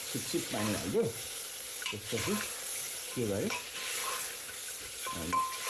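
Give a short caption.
Metal ladle stirring and scraping chicken around the bottom of an aluminium pressure-cooker pot, in runs of squeaky scraping strokes with short pauses, over a steady sizzle of frying.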